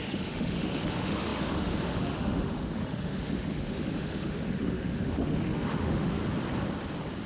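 Small sea waves breaking and washing up a coarse-sand beach, with wind rumbling on the phone's microphone.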